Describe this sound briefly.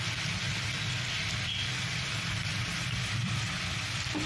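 Battered cauliflower pieces deep-frying in hot oil in a steel kadai.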